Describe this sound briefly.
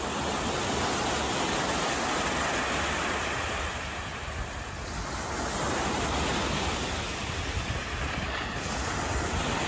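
Outdoor city ambience.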